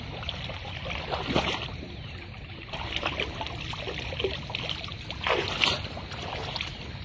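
Shallow pond water making small, irregular plops and trickles, with slightly stronger splashes about one and a half seconds in and again about five and a half seconds in.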